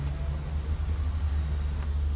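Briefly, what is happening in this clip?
A steady low rumble with a low hum over it.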